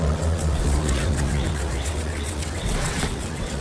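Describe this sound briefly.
A large knife cutting along a bluefish's backbone, with scattered small clicks and scrapes as the blade works past the bones, over a steady low hum.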